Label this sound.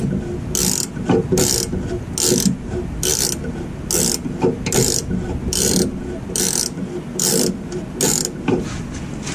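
ratchet wrench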